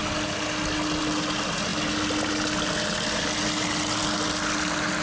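Water pouring and splashing steadily from a row of PVC water cannons and a small waterfall into a garden pond, with a steady low hum underneath.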